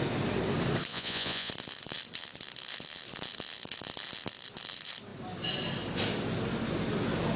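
Wire-feed (MIG) welding arc crackling steadily for about four seconds as a bead is laid on steel horseshoes, starting a little over half a second in and cutting off suddenly. A steady low hum runs before and after it.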